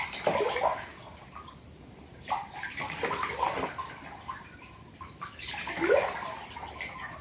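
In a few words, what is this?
bath water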